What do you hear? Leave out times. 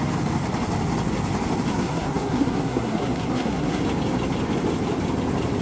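Claas Crop Tiger 40 tracked combine harvester running steadily at work in the field.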